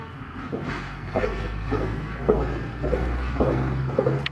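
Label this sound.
command and footsteps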